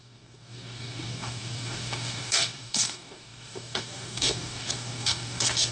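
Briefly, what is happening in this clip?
Metal spatula scraping and knocking against an aluminium wok as ground pork with mushrooms and red bell pepper is stirred, over a soft sizzle of frying.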